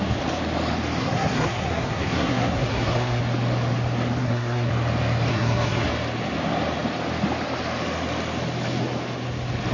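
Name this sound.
waves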